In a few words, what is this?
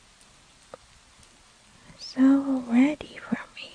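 whisper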